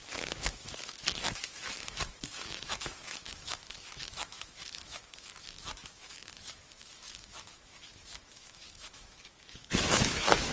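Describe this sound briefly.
Hunting skis crunching and swishing through dry, frozen snow, step after step, fading as the skier moves away.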